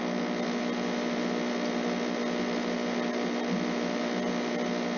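Steady low electrical hum with a faint hiss, the recording's background noise.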